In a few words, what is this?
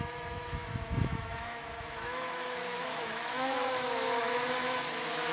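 drone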